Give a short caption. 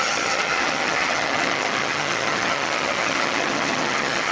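Reciprocating saw fitted with a wood blade, cutting through the sheet-metal roof of a car. It runs loud and steady.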